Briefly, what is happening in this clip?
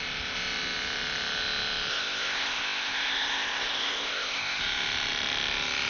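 Electric dog-grooming equipment running.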